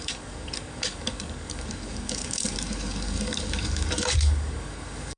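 Small plastic toy jeep handled in the hand: scattered light plastic clicks and knocks, with a louder knock and thud near the end.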